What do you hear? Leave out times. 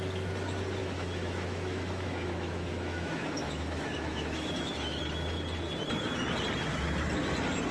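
Bulldozer's diesel engine running under load, a steady deep drone that dips briefly a few times.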